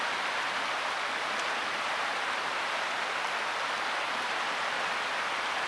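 Steady rush of a swollen creek flowing, an even hiss without breaks.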